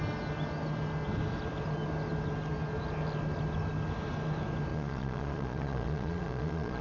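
Outdoor field ambience: wind rumbling on the microphone under a steady faint hum, with faint high bird chirps near the end.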